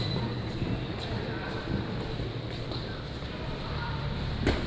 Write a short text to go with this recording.
Visitor Center, Many tourists, Wait boat